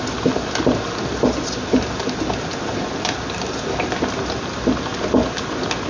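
A wooden spoon stirring frog legs in a stainless steel stockpot of simmering water: soft, irregular knocks of the spoon against the pot, about two a second, over faint bubbling.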